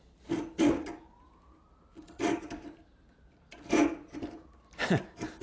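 Hand coping saw rasping across a thin wooden twig in about six short, irregular strokes. By its owner's account the saw no longer cuts well.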